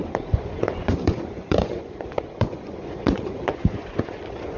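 Fireworks going off all around: about a dozen irregular sharp bangs and pops from aerial shells and firecrackers, some much louder than others.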